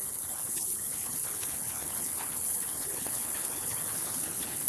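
Ono fillets sizzling on a hot grill: a steady high hiss with faint scattered crackles.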